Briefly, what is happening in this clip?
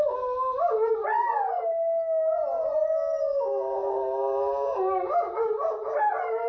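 Two Czechoslovakian wolfdogs howling together, their long gliding howls overlapping at different pitches.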